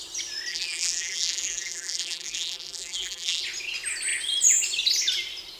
Court-St.-Étienne, Belgique - The forest
Recording of the birds in the forest. About the birds, I listed, with french name and english name :
Rouge-gorge - Common robin
Merle noir - Common blackbird
Pouillot véloce - Common chiffchaff
Pigeon ramier - Common Wood Pigeon
Mésange bleue - Eurasian Blue Tit
Mésange charbonnière - Great Tit
Corneille noire - Carrion Crow
Faisan - Common Pheasant
Pic Epeiche - Great Spotted Woodpecker
Fauvette à tête noire - Eurasian Blackcap
And again very much painful planes.
Court-St.-Étienne, Belgium, 18 May 2017